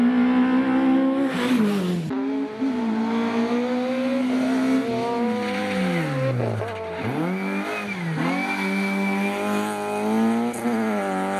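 Rally car engines under hard acceleration, one after another. First a Simca 1000 revving high; then a Citroën Saxo whose engine note drops and climbs again several times as it changes gear and lifts off.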